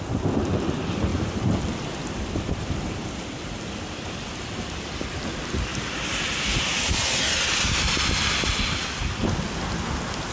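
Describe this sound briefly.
Heavy rain pouring down onto an asphalt road, a dense steady hiss over a deep, uneven rumble.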